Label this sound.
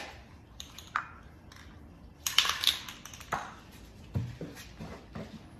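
spray can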